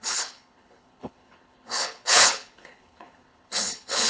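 Short blasts of compressed air hissing as the fuel injector ports of the intake manifold are blown clean. There are five blasts, mostly in close pairs about every two seconds.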